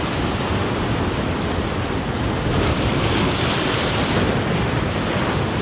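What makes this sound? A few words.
ocean surf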